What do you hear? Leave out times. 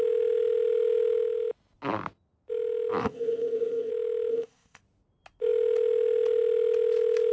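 Telephone ringback tone heard through a handset.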